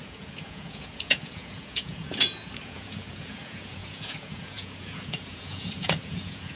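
A metal spatula clinks against an aluminium kadai in a few light taps, the clearest about two seconds in with a short ring. A faint steady low hum runs underneath.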